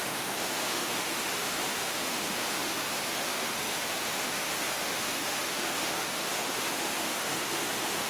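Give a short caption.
Mountain stream cascading over boulders: a steady, unbroken rush of water.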